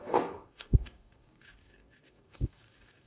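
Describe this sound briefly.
Glossy glitter slime handled by hand, giving irregular sticky pops, clicks and crackles.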